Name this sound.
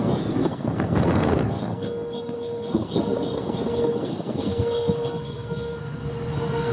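car horn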